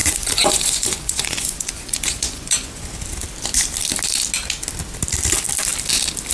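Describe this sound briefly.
Dry, hard soap being cut with a blade: repeated crisp, crunchy cutting strokes full of crackling and sharp little cracks, coming unevenly with short pauses.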